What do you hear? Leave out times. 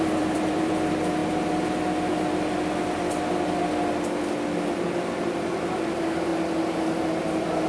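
Cabin sound of a Scania K230UB single-deck bus driving.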